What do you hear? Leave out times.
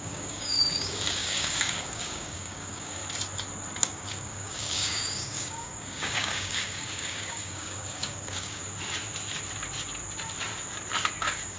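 Newspaper sheets rustling and crinkling in short, irregular bursts as they are handled and pressed along a door frame to mask it, over a steady high-pitched whine.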